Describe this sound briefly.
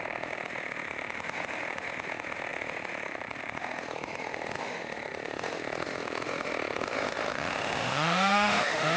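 Chinese-made copy of a STIHL 070 two-stroke chainsaw ripping a plank lengthwise.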